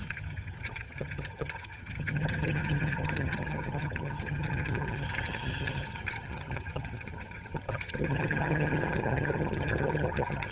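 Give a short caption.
Scuba diver breathing through a regulator underwater.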